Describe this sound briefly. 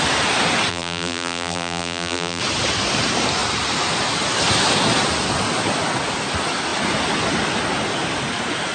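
Small sea waves washing up over a sandy beach and drawing back, with wind buffeting the microphone.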